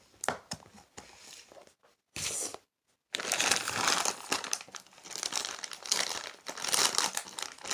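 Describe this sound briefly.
Crinkling and rustling of a Takis chip bag being handled.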